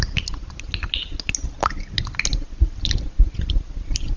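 A wet paper facial mask sheet being laid over a mannequin's face and pressed down with fingertips: an irregular run of soft wet squishes and small crackles.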